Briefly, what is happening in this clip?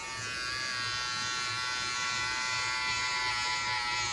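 Electric face trimmer, its blades freshly sharpened and reassembled, buzzing steadily as it is run along forearm hair to test that it cuts properly.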